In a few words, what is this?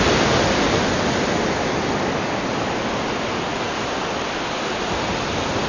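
sea waves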